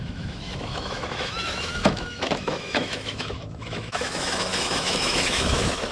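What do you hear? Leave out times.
Radio-controlled scale truck tumbling and crashing over dirt and rocks, a rapid series of knocks and clatters from its body and tyres hitting the ground.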